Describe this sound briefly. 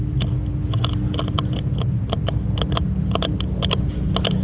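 Irregular sharp clicks and knocks over a steady low hum.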